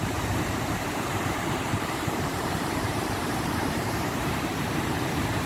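Steady rush of a swollen, muddy river pouring over wide waterfalls and rapids, with wind buffeting the microphone and adding an uneven low rumble.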